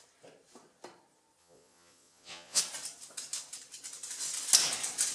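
Home-made wooden rack-and-pinion gate latch being turned by hand: a few single clicks, then from about halfway a quick run of clicking and rattling from the wooden gears and bar.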